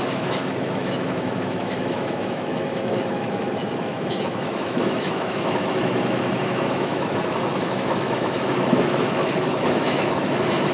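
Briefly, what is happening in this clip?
Caterpillar C13 diesel engine of a NABI 416.15 transit bus running while the bus is under way: a steady drone with scattered short clicks and rattles.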